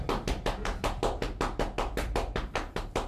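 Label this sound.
hand slapping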